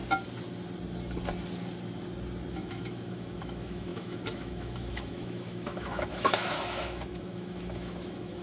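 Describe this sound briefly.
Plastic bowl scraper working risen sourdough dough in a glass mixing bowl as it is punched down: faint scrapes and light clicks against the glass.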